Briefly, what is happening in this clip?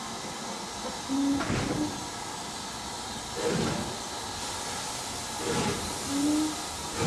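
Steam locomotive pulling away from a station.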